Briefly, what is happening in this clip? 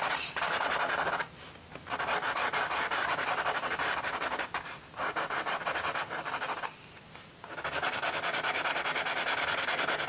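A peach-coloured pencil shading on tan card.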